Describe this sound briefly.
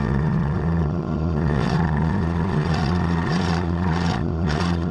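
Drill press running steadily, with its bit cutting into a small 3D-printer extruder part to open a hole for a bushing.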